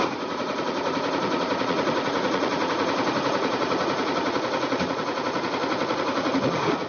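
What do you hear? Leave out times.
Hotpoint Aquarius 6kg washing machine with a load of drinks cans and bricks in its turning drum, giving a loud, rapid, continuous clattering and banging.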